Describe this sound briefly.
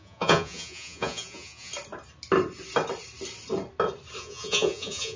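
Metal pots, a pressure cooker and steel plates clanking and scraping as they are scrubbed by hand on a concrete floor, with water poured and splashing over them.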